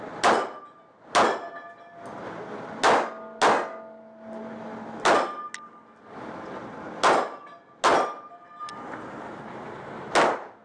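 Glock 17 9mm pistol firing about ten shots at an uneven pace, some as quick pairs, echoing in a concrete indoor range; a few shots are followed by a brief ringing tone.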